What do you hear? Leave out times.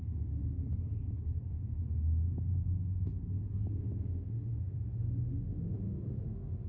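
Low, steady rumble of a car running.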